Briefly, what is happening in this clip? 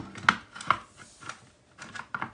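Irregular small clicks and knocks of an LED wall light fitting being handled and pushed into position against the wall over its mounting bracket.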